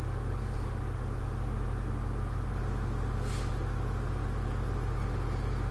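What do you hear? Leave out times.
Steady low hum.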